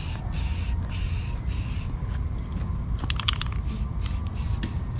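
Aerosol can of Krylon Fusion gloss white spray paint hissing in short bursts, about four quick sprays in the first two seconds, then a few sharp clicks and more short sprays.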